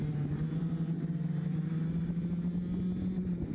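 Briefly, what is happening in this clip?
Racing kart engine heard onboard at full race pace, its pitch climbing as it accelerates and falling as it slows for the corners, several times over.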